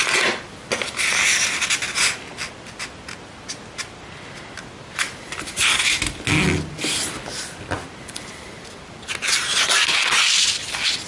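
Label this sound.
paper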